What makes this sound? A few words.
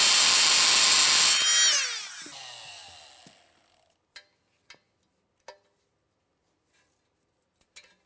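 multi-tool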